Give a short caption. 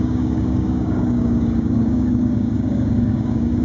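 Supercharged V8 engine of a Ford Popular hot rod running at low speed, a loud, deep, pulsing exhaust rumble.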